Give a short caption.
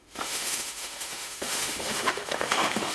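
Plastic carrier bag and paper takeaway packaging rustling and crinkling in irregular bursts as food containers are unpacked, with a few sharp knocks of boxes and plastic containers set down on a wooden table.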